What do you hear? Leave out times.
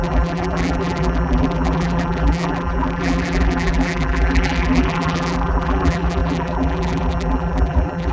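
Steady low engine rumble with a faint hum, from heavy machinery or vehicles at work.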